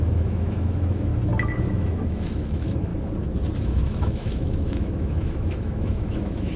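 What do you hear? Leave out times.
City bus in motion, heard from inside the cabin: a steady low engine drone and road rumble, with a few short clicks and rattles.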